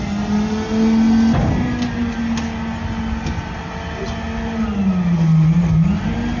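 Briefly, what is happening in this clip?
Garbage truck's diesel engine idling.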